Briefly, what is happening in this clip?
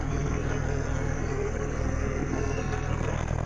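Acoustic Elegance AV12.1 12-inch subwoofer playing a loud, steady low bass tone at high cone excursion, a deep drone with buzzy overtones.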